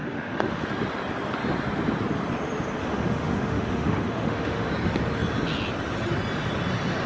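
Steady outdoor city background noise, mostly a low rumble, with no distinct bird calls standing out.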